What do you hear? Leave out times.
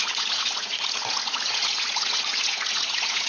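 Fish steaks deep-frying in hot oil: a steady, dense sizzle of bubbling and crackling.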